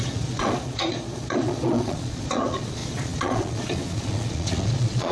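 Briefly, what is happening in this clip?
A steel ladle stirring and scraping chopped onions and tomatoes frying in oil in a coated kadai, with irregular clinks of metal on the pan over a steady sizzle.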